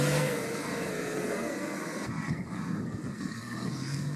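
Nissan Patrol GR 4x4 engine revving under load while its wheels spin in wet grass, loudest at the start. About two seconds in the sound changes abruptly, and the engine rises again near the end.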